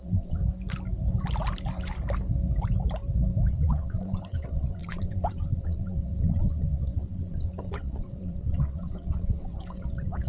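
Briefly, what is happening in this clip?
Water lapping and gurgling around a kayak, with a faint steady hum underneath.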